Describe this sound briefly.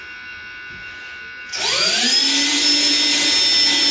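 Cordless drill cutting countersinks in a wooden stretcher bar, recesses for the screw heads.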